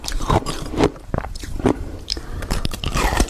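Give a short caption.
Close-miked crunching and chewing of a block of frozen slushy ice: a continuous run of rapid, crisp crunches as it is bitten and chewed.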